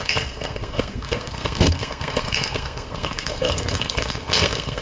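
A single sharp airsoft gun shot about two seconds in, with scattered light clicks and rustling around it.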